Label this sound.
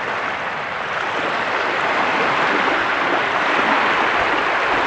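lapping water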